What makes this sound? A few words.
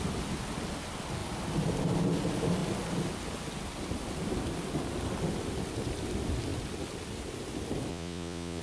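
thunder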